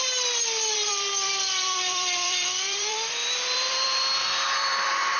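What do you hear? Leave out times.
EzzDoo rotary tool running at top speed with a diamond bit, grinding chainsaw chain cutters. Its high whine dips and rises in pitch as the bit bears on the teeth.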